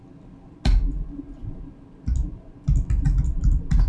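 Computer keyboard keystrokes: one sharp key press about a second in, a few faint taps, then a quick run of keys near the end closed by another sharp press, as a command is entered and a password typed at a terminal.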